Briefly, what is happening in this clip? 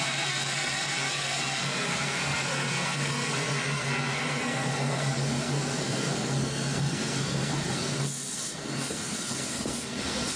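Standing SE&CR steam locomotives 263 and 592 with steam hissing steadily, under voices of people on the platform.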